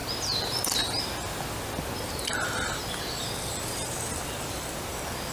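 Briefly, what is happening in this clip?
Small songbirds calling over steady outdoor background noise.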